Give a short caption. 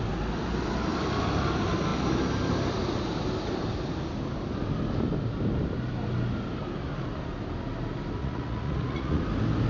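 City buses pulling past one after another: diesel engines running and swelling in loudness as each bus accelerates by, with whining tones that slide up and down in pitch.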